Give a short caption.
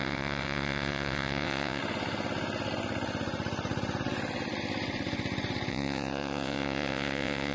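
Small engine of a remote-control hand tractor running steadily under load as the tractor works through a flooded rice paddy.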